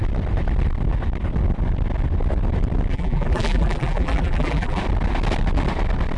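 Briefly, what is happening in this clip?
Wind buffeting the microphone over the loud, steady rumble of a moving passenger train, recorded from an open coach doorway.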